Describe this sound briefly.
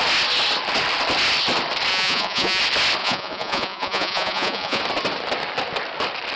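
Fireworks and firecrackers going off at close range: a loud, dense, continuous crackle of bangs and pops.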